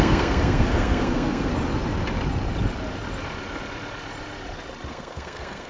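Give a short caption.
Steady road and wind noise from a vehicle travelling with the camera just above the asphalt.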